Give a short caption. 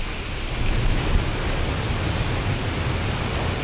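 Fast-flowing mountain stream rushing steadily, a loud even hiss with a low rumble under it.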